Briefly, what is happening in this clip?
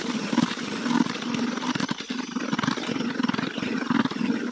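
Cordless drill with a whisk paddle mixer running steadily at speed, churning groundbait and water in a plastic bucket.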